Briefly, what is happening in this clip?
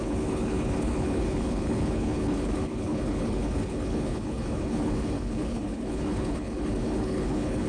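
Boeing 737 jet engines at takeoff power during the takeoff roll, heard from inside the cabin: a loud, steady drone over a low rumble.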